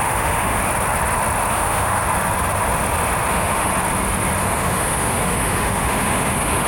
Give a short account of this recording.
Summer evening in a park. Joggers and roller skaters, crickets and birds, cars in the background. Zoom H2n, 2CH, handheld.